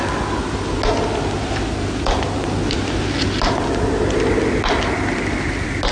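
Slow footsteps of hard-soled shoes on wooden stairs: five single, evenly paced treads, about one every second and a quarter.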